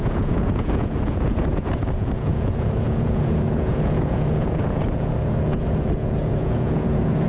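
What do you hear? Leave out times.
Motorboat engine running steadily, with wind on the microphone.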